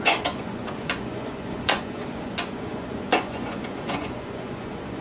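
About eight light clicks and taps, irregularly spaced, from hands working at a small OHV engine's shroud and frame while pulling off a rotten rubber primer fuel line.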